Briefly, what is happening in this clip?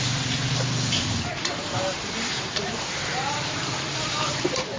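Spice and onion paste frying in a metal pan, sizzling steadily while a metal spatula stirs and scrapes it, with several sharp clinks of metal on the pan.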